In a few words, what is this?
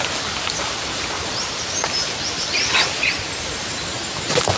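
bamboo pieces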